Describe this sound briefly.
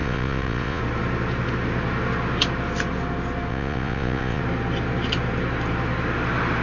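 Steady low drone with four faint, sharp clicks scattered through it.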